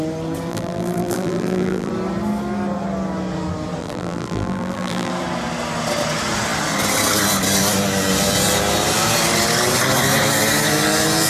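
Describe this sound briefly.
Rotax Max 125cc two-stroke kart engines, more than one at once, rising and falling in pitch as the karts lap the circuit.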